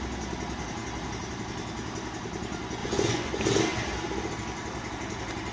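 Gazgas Monkey mini motorcycle's single-cylinder engine running at idle just after being started, with two brief louder bursts about three and four seconds in.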